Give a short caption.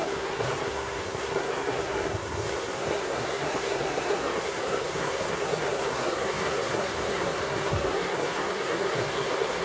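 Steady, even rush of the Rinka waterfall's falling water, with some irregular low wind buffeting on the microphone.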